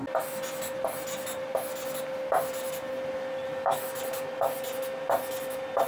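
Stylus drawing on an interactive whiteboard: a sharp tap every second or so as each arrow is started, with light scratchy stroking between, over a faint steady tone.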